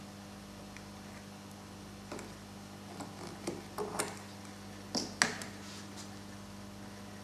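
A series of small metallic clicks and taps as a spring-loaded crocodile clip is handled around a battery terminal, with one sharper click a little past halfway. A faint steady mains hum runs underneath.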